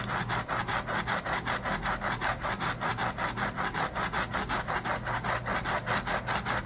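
Handheld heat gun blowing hot air over a rotating epoxy-coated tumbler, a steady rush with a fast, even pulsing of about seven or eight beats a second. It is warming a thin first coat of epoxy so the coat relaxes and smooths. It cuts off just before the end.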